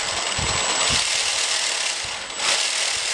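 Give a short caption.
A2212-type brushless outrunner motor spinning a plastic spur-gear reduction on a home-made RC car wheel, running loudly with a steady high whine and gear rattle.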